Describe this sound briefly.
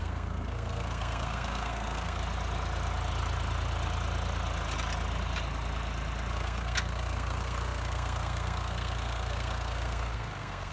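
John Deere 2240 tractor's diesel engine running.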